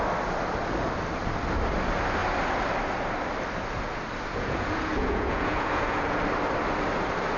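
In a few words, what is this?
wind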